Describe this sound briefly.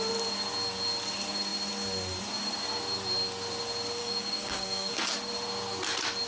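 Bissell upright vacuum cleaner running steadily on carpet, its motor whining at a high pitch.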